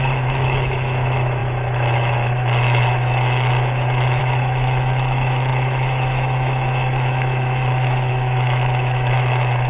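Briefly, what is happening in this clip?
Motorcycle engine running on the move in the rain.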